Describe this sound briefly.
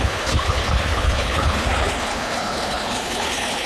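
Steady rush of creek water spilling over a low concrete weir.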